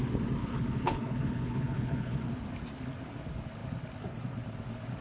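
Motorboat engine running steadily while towing a banana boat, under the rush of wind and water, with one sharp click about a second in.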